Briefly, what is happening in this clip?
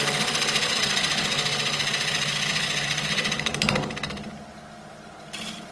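Omega Stubby 750 wood lathe running while a gouge cuts the inside of a spinning willow-and-resin bowl: a steady hum with the hiss and scrape of the tool on the wood.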